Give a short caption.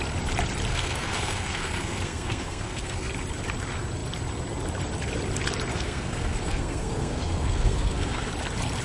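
Steady outdoor background of low wind rumble and lapping water.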